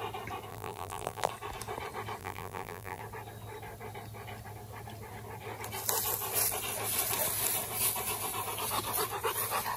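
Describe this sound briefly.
A Cane Corso panting faintly and steadily.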